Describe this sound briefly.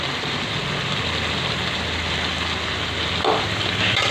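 Chicken curry frying and sizzling in a metal pot as a metal ladle stirs it, clinking and scraping against the pot's side at irregular intervals. The chicken is half cooked and frying down in the oil it has released.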